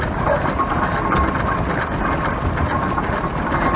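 Vintage stationary engine running with a steady mechanical clatter and low thudding, with sharp knocks about one and a half seconds in and again near the end.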